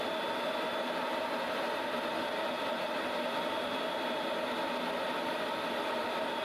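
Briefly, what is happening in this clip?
Steady jet engine and rushing airflow noise of an F-16 in level flight, heard from inside the cockpit, with a constant hum and a thin high whine that fades in and out.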